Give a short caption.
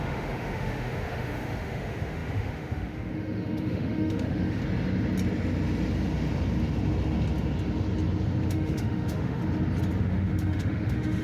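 Steady low hum of vehicle engines nearby.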